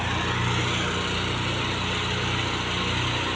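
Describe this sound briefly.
A small engine running steadily at a constant speed. It is the pony motor in the detachable gooseneck of a heavy-haul lowboy trailer, powering the hydraulics while the gooseneck controls are worked.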